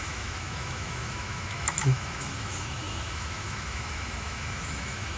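A few computer mouse clicks over faint steady room noise: one right at the start and a short pair about two seconds in.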